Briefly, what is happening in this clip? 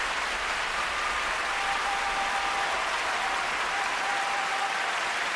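A large audience applauding steadily and thickly throughout, with a few short pitched calls rising above the clapping here and there.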